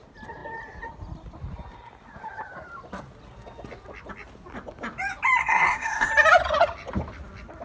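A rooster crows once, loudly, about four and a half seconds in, the call lasting nearly two seconds, after a few soft clucks from chickens.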